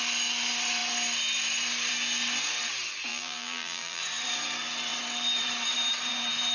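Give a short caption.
An electric power saw cuts through plywood, running steadily with a constant motor hum.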